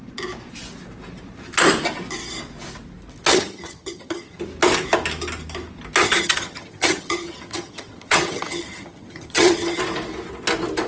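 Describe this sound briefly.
LED backlight strips being prised off and handled on a TV's sheet-metal back chassis.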